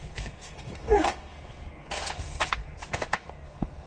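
A short voiced grunt about a second in, then a scattering of sharp knocks and rattles, some close together.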